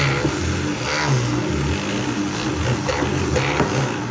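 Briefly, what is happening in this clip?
Braun MultiQuick 9 hand blender's 1200 W motor running under heavy load in a dense mixture, its pitch wavering up and down as the blade slows and picks up again without stalling.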